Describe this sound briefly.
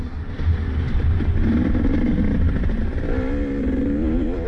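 Two-stroke motocross bike engine, heard from the rider's helmet camera, revving hard and easing off over and over as the rider works through the gears around the track. The revs rise in quick climbing sweeps.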